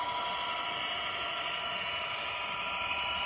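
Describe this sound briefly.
HO scale model train running along the track: a steady mechanical whine with an even hiss of wheels on rail.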